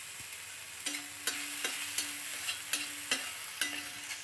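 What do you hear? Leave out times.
Scrambled egg with onion and tomato frying in a black kadai: a steady sizzle throughout.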